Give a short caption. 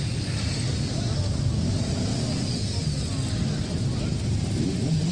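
Many motorcycle engines, mostly cruisers, running together at low revs as a column of motorcycles rides slowly past, a steady, loud mix of engine sound.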